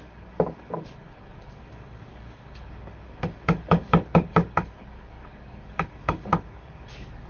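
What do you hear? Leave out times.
Claw hammer striking a carving chisel into a wooden panel: short runs of sharp knocks, several quick blows at a time with pauses between. A steady low hum underneath.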